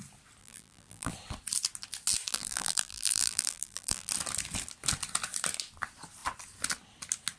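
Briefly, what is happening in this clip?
Clear plastic comic-book bags crinkling and rustling as comics on cardboard backing boards are slid in and the bags' adhesive flaps are peeled and pressed shut, in irregular crackly bursts.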